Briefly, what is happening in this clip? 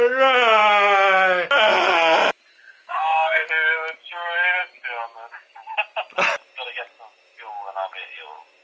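A man's voice singing and vocalising loudly. Three long held notes bend in pitch.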